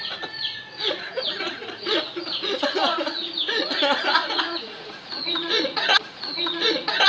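Chickens clucking and cheeping, many short high chirps that fall in pitch, repeated over and over.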